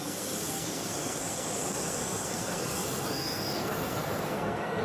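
NJ Transit MultiLevel passenger coaches rolling past on curved track, a steady rumble of wheels on rail. Short high-pitched wheel squeals from the curve come about three and a half seconds in and again near the end.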